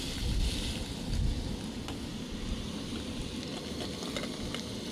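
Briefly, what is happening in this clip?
A thick fish fillet sizzling in butter in a thin camping frying pan, with a few sharp taps of a spatula against the pan.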